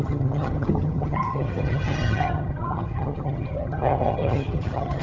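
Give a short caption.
Low, muffled underwater rumble.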